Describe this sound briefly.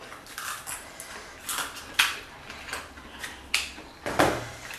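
Close-up eating sounds: kitchen scissors cutting through boiled lobster shell, chopsticks clicking against bowls, and noodles being slurped, as scattered short snips, clicks and a few longer slurps.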